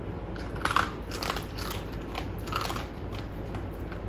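A dog chewing something crunchy, in irregular crunches, the loudest about a second in.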